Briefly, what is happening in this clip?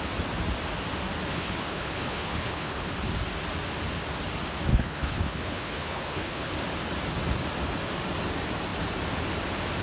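Cyclone wind and heavy rain: a steady roar of rushing noise.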